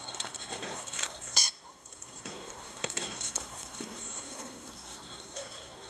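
A squeaky toy ball gives one short, loud, wavering squeak a little under one and a half seconds in. Around it, paws and footsteps crunch on gravel.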